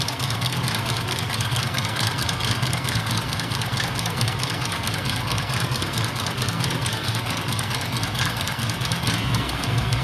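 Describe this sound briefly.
Homemade magnet-driven reciprocating machine, its DC electric motors turning flywheels and a spring-loaded rocking linkage, running with a fast, even clatter of clicks over a low hum.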